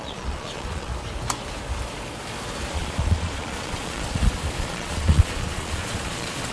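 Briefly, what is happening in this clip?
Outdoor backyard ambience.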